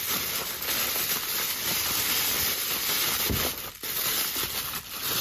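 Bubble wrap crinkling as a hand rummages through it in a cardboard box, with a thump about three and a half seconds in.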